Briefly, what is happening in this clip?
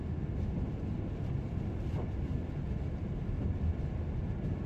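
Road noise inside a moving car's cabin on a wet road: a steady low rumble of engine and tyres with a hiss from the wet pavement, and a few faint clicks.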